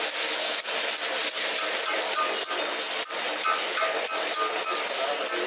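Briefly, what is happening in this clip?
Apollo fish strips and green chillies sizzling in a hot wok, with a metal ladle scraping and clanking against the wok again and again as they are stir-fried.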